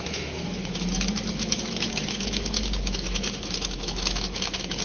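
A pot of pork broth at a rolling boil, bubbling and crackling densely, the crackle thickening about a second in as seasoning granules are poured in. A low steady hum runs underneath.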